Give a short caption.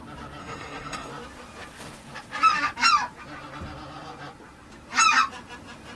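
Geese honking.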